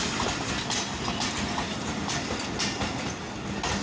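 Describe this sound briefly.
Fareed Express passenger coaches passing close by, their steel wheels clattering over rail joints in a continuous run of irregular clicks over a steady rumble.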